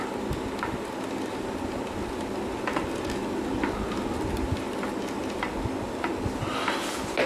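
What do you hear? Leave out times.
Hand-cranked penny kinetic sculpture turning.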